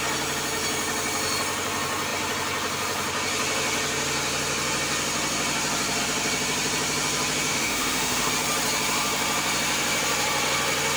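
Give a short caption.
Large vertical band saw running steadily, a continuous machine drone with several held tones, as a wooden plank is fed through it and sawn along its length.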